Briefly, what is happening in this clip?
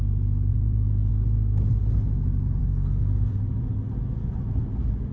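A car being driven.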